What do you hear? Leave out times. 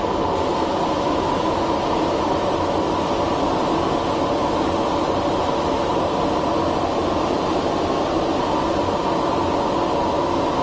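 Steady, loud in-cockpit drone of the NASA ER-2 in high-altitude cruise: its jet engine and airflow, with a layered hum beneath.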